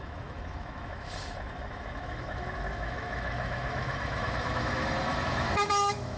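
Diesel lorry engines rumbling as a Scania tractor unit draws up to and passes close by, growing slowly louder. About five and a half seconds in, a lorry horn gives two short blasts.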